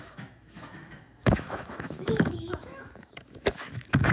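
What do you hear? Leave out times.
Children's voices and movement.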